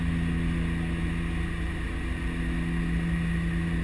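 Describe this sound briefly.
Twin Otter's two PT6A turboprop engines and propellers running steadily in cruise-descent, heard inside the cockpit.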